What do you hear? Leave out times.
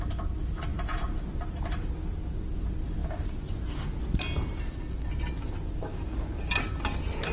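Scattered metallic clicks and clinks of a wrench on the grinder's mounting bolts as they are undone, some in quick runs of several clicks, over a steady low hum.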